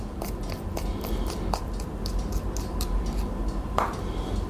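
Light clicks and taps of a pastry brush against a small bowl of sugar glaze as the glaze is dabbed and brushed onto a cake, with one louder knock about four seconds in.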